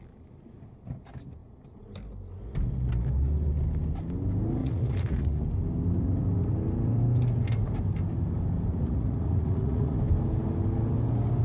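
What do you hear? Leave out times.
Audi A3 8P's 2.0 TDI 140 bhp four-cylinder turbodiesel heard from inside the cabin.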